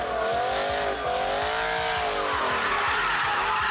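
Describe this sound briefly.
Drift car sliding sideways, its engine revving up and down over and over while the rear tyres squeal and skid.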